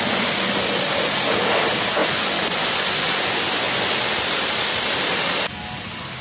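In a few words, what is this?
pressure washer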